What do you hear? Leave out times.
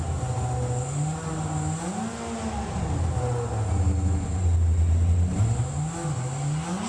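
Honda CBR600 inline-four motorcycle engine in a Formula SAE car on a chassis dyno, breathing through a 20 mm intake restrictor. It is blipped up and down several times.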